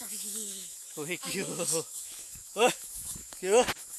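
Voices: a few short spoken phrases and calls, with gaps between them.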